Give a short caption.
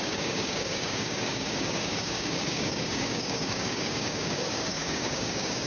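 Automatic cup-wrapping packaging machine running at speed: a steady, dense mechanical clatter from its moving parts.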